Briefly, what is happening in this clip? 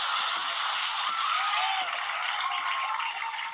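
A man laughing quietly.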